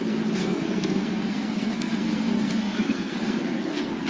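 Steady low mechanical hum, even in level throughout, with a faint tick about half a second in.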